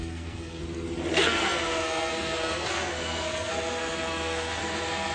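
Force1 Velocity H102 RC boat's small electric motor starting abruptly about a second in, then running with a steady high whine as the boat speeds across the water. The pitch dips briefly twice before settling.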